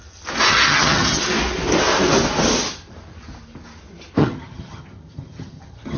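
A large sheet of cardboard dragged across and lifted off a concrete floor, a loud rustling scrape lasting about two seconds. This is followed by two short knocks, one about a second and a half after the scrape and one near the end.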